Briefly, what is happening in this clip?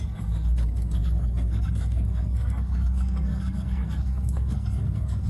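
Horse's hooves scuffing and thudding softly in loose arena dirt at a walk, under a steady low rumble.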